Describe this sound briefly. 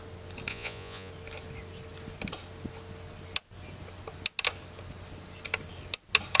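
Scattered small metallic clicks and rattles of a hand screwdriver with a T25 Torx bit being handled and set on the screws of a Jeep's engine computer (PCM), in short clusters over a faint steady hum.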